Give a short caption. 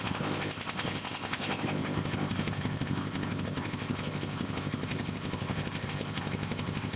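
Dongfeng diesel engine running steadily, driving a circular sawmill blade.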